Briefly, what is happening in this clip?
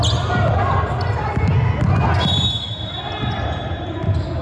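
A basketball game in a large gym: a ball bouncing on the hardwood court and sneakers moving, under the continuous voices of players and spectators.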